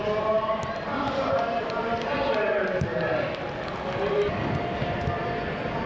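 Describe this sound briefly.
Footballs being kicked and passed on grass: several sharp thuds of boot on ball.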